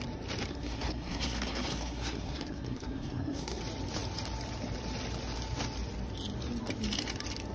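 Car travelling, a steady low rumble of road and engine noise heard from inside the cabin.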